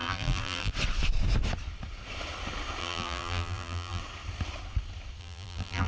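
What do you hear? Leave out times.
Snowboard sliding over soft summer snow.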